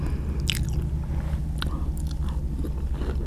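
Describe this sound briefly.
Close-up chewing of crunchy Cap'n Crunch's Christmas Crunch cereal in milk, crackly and wet, with a metal spoon scraping and clinking in a glass bowl.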